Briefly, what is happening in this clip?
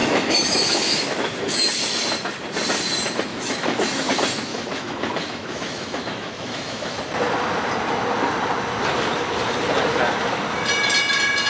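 Conrail freight train's boxcars rolling past at a grade crossing, with steady rolling noise, repeated clicking of wheels over rail joints and intermittent high-pitched wheel squeal.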